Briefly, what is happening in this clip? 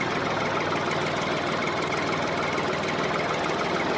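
An engine or motor running steadily.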